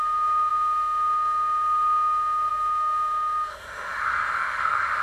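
Model DB class 152 electric locomotive: a steady high whine, then about three and a half seconds in it drops out briefly and gives way to a rising hiss with a climbing pitch as the locomotive starts to pull away.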